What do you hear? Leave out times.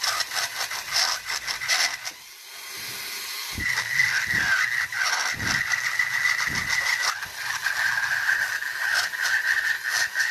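Dremel rotary tool running at high speed with a steady whine, its bit grinding and chattering against walnut wood as the figure is carved.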